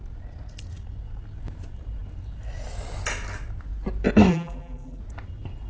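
A woman's short, sharp cough about four seconds in, its voiced tail falling in pitch, just after a noisy breath. Faint clicks of fingers handling food come around it.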